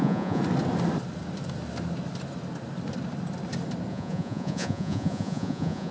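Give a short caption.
Steady road and engine noise inside a moving car.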